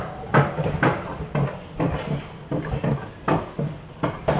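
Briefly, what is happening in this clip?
Bobsled-style ride car running down steel rails, its wheels rolling with a steady low hum and frequent irregular clacks and knocks from the track.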